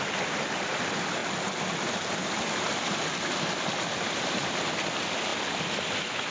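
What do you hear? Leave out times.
Shallow rocky stream rushing and splashing over boulders in small cascades, a steady loud rush of water.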